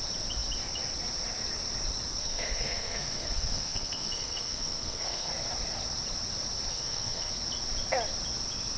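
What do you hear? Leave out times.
A chorus of night insects, most likely crickets, keeping up a continuous high-pitched trill without a break. A few faint, brief sounds come and go beneath it.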